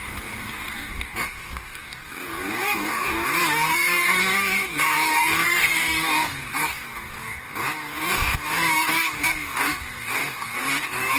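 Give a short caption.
A vintage 125cc two-stroke motocross bike's engine under race load, revving up high and dropping back over and over as the rider accelerates and shifts. A few sharp thumps come from the bike hitting bumps.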